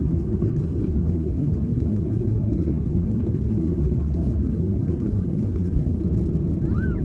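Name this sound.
airliner cabin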